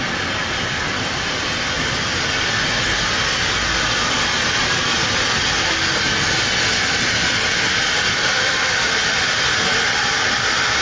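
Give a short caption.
LNWR Webb Coal Tank 0-6-2T steam locomotive approaching with its train of coaches, growing steadily louder as it draws near, with a hiss of steam.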